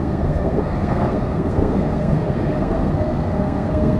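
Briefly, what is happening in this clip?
Alstom Comeng electric train heard from inside a carriage while running at speed: a steady rumble of wheels on the track and a whine that slowly rises in pitch, with a few clacks over rail joints.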